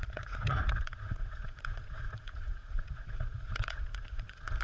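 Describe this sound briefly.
Running on a dirt trail heard through a body-mounted GoPro Hero 3: a steady low rumble from jostling and wind on the camera, with many irregular knocks and scuffs from footfalls and bumps against the camera.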